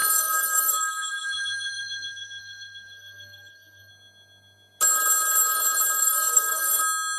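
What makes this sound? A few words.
telephone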